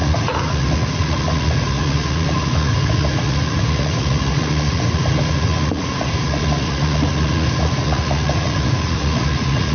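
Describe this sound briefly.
A steady machine hum, like a fan or motor, with many small crackles of the meat sauce sizzling and bubbling in the pan.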